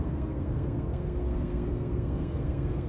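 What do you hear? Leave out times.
A car's engine and road noise heard from inside the cabin while cruising on a highway: a steady low drone with a held engine hum.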